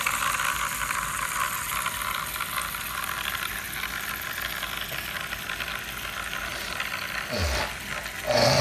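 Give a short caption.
Battery-powered toy micro boat's tiny motor and propeller whirring as it churns through water in a plastic tub.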